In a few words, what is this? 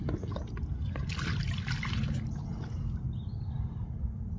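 pouring water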